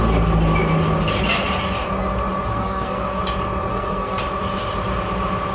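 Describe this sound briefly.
A steady machine hum made of several level tones.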